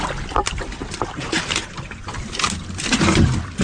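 Scattered knocks and clatter of fishing gear being handled in a wooden outrigger boat, with a sharp knock near the end as a bamboo float is lifted over the side, over a steady low hum.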